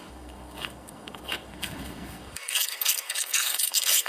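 A marking tool scratching across a steel plate: faint light ticks at first, then, from about two and a half seconds in, a run of short, sharp scratches.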